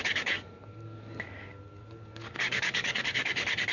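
Worn metal reliefing block rubbed in quick back-and-forth strokes across an embossed natural brass ring blank, lightly sanding the raised pattern so it stands out. The strokes stop about half a second in and start again about two and a half seconds in.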